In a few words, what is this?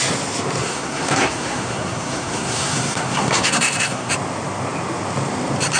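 pen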